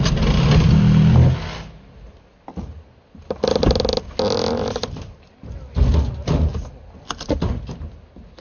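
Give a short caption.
An RV's wall panel and wooden roof framing being wrenched and torn apart by hand.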